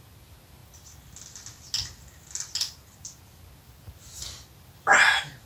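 A few soft, scattered clicks from an African grey parrot, then a short, louder breathy sound about five seconds in.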